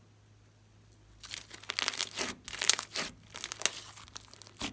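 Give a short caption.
Hands squeezing, kneading and stretching glossy slime.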